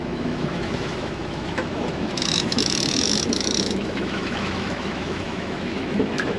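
Wind and sea water washing along a sailing yacht on the open ocean, a steady noisy wash, with a brief high hiss about two seconds in that lasts about a second and a half.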